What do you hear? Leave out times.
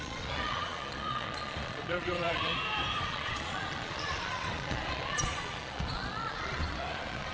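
Basketballs bouncing on a hardwood court in a large indoor stadium, over the chatter of players and spectators.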